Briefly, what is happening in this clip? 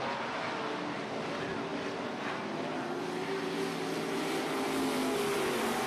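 USRA Limited modified dirt-track race cars' V8 engines running hard as the field races around the oval.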